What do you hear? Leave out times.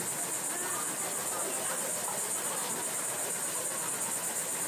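Insects chirring in a steady, high-pitched, evenly pulsing trill.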